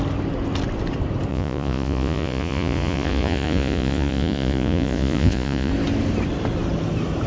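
A motorboat engine drones steadily, with wind on the microphone and water washing against rocks; a single short knock about five seconds in.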